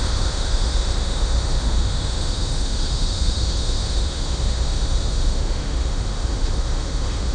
海濱路240-2號, North Dist., Hsinchu City - Facing the woods
Facing the woods, traffic sound, bird sound, Dog, Cicada cry, The sound of the garbage disposal field